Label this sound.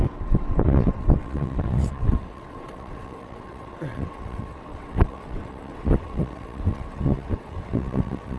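wind noise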